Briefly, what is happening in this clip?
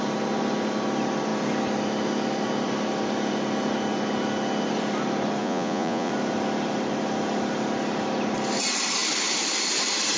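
OMNI 1215 CNC plasma table humming steadily.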